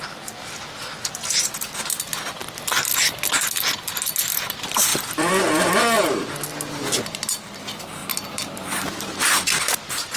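Metal parts of a stripped BMW B58 engine block being handled by hand: the timing chain and connecting-rod parts clinking and rattling in irregular clicks, with one sharp metallic click about seven and a half seconds in.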